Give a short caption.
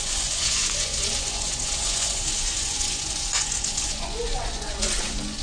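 Onion slices sizzling on the hot ribbed plate of an electric contact grill, a steady high hiss. A metal knife scrapes and taps on the plate as the slices are turned.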